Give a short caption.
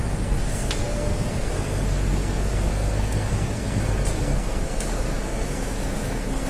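Cabin noise of a Scania N320 city bus on the move: a steady low engine drone with road noise.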